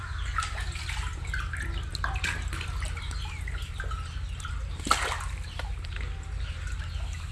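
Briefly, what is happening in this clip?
Water splashing and sloshing as a hand grabs at lively snakehead fingerlings in a shallow tank.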